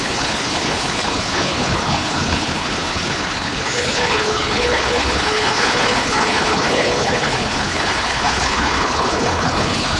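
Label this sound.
fire engine siren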